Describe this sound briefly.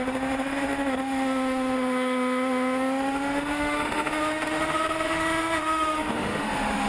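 Yamaha R1 inline-four sportbike engine under way at speed, its note climbing and falling with the throttle.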